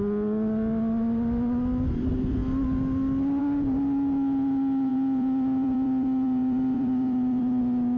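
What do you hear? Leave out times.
Honda CBR600RR's inline-four engine heard from the rider's seat, running at high revs under steady throttle, its pitch sinking slowly.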